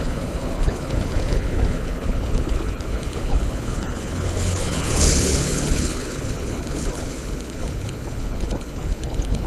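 Wind rushing over the microphone of a rider on a moving electric scooter, with road and traffic noise and a brief louder hiss about five seconds in.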